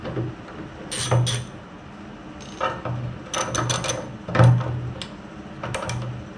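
Hand ratchet and socket working a fuel-tank mounting bolt on a Massey Ferguson 35 tractor, the pawl clicking in quick runs of strokes separated by short pauses.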